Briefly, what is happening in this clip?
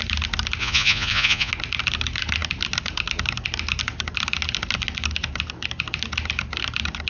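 Continuous typing on a Dolice Alice-layout mechanical keyboard: lubed Holy Panda tactile switches on an aluminum plate in a sandwich-mount case, with PBT keycaps, giving a dense stream of key presses.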